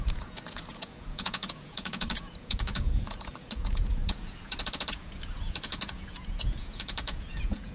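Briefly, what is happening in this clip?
Wood chisel paring and chopping into a timber beam: an irregular run of sharp clicks and cracks as the blade cuts and splits off chips, with a few dull thumps among them.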